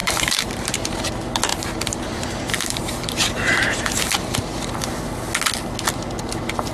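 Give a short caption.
Wrapsol clear protective film being peeled and unwrapped from a mobile phone by hand: irregular crinkles and crackles of plastic.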